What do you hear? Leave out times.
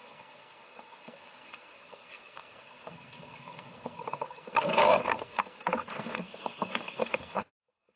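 Scuba divers' exhaled regulator bubbles gurgling and hissing underwater, heard muffled through a compact camera's sealed underwater housing.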